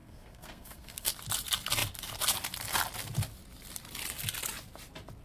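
Foil wrapper of a Panini Illusions football card pack being torn open and crinkled by hand, with a few dull knocks from the pack and hands against the table.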